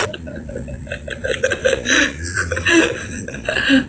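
People chuckling and laughing in short, broken bursts.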